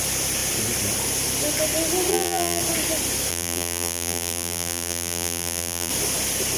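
A steady, even hiss, with a faint voice speaking briefly about one and a half seconds in.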